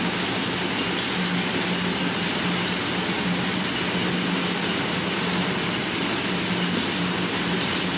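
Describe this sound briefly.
Corn mill running steadily while grinding corn: a loud, even hum over a constant rushing noise.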